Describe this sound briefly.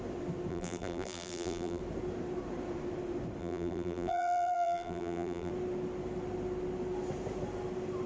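Moving train heard from on board: a steady loud rumble of the running carriage with a constant droning hum.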